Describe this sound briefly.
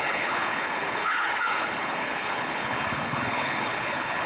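Boeing 737-800's CFM56 jet engines at takeoff power, a steady distant roar as it rolls and lifts off. Vehicle horns toot over it.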